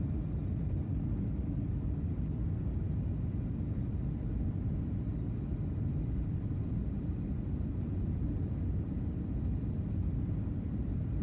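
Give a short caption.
Steady, low rumble of a jet airliner's engines and airflow inside the cabin at a window seat during the landing approach, flaps extended.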